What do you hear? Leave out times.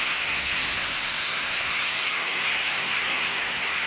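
Steady rush of a small waterfall and rapids pouring over rock ledges.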